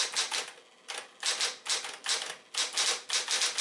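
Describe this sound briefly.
Smith-Corona Electra 120 electric typewriter being typed on fast, its keystrokes striking in quick bursts with short pauses and a steady motor hum underneath.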